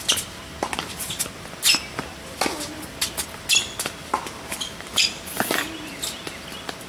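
Tennis rally on a hard court: sharp pocks of racket strikes and ball bounces, the loudest a near forehand about five and a half seconds in, with sneaker squeaks and scuffing footsteps between the shots.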